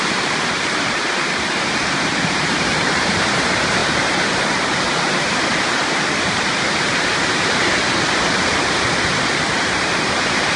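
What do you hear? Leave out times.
Ocean surf breaking on a beach, heard as a steady, even rushing noise.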